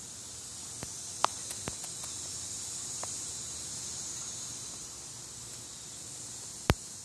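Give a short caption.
A steady, high-pitched chorus of insects, crickets or similar, with a faint low hum beneath it. A handful of sharp clicks stand out over the chorus, three of them much louder than the rest.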